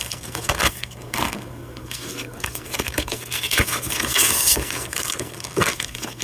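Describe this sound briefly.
Pokémon card packs and their cardboard-and-wrapper packaging being handled and torn: scattered crinkles and clicks.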